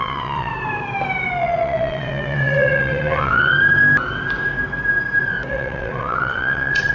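Emergency vehicle siren wailing: a long slow fall in pitch, then two rises that each hold high for a second or two before dropping again.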